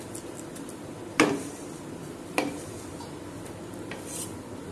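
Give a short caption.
Wooden spatula stirring and scraping a thick, nearly cooked coconut and sugar mixture around a metal kadai.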